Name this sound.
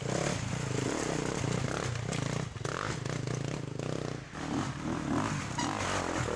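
dirt bike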